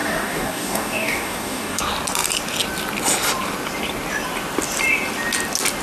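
A metal spoon clicking against a plastic food container as someone eats, with quiet chewing. A quick run of clicks comes about two seconds in, then single clicks a second later and near the end.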